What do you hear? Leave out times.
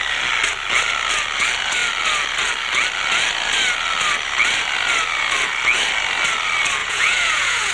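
Power sander smoothing dried Q-cell filler on a surfboard's fin area. Its pitch dips and rises over and over as it is worked against the surface.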